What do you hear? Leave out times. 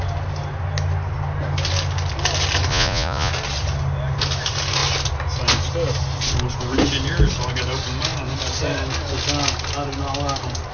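Indistinct talk of spectators over a low steady rumble.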